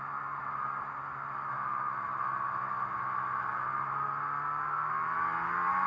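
Arctic Cat snowmobile engine running under way, its pitch sagging slightly and then climbing steadily over the last few seconds as the sled speeds up.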